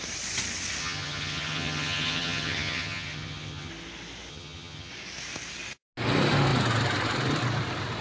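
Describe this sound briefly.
Road traffic on a wet road.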